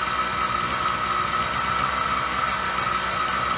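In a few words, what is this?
scooter engine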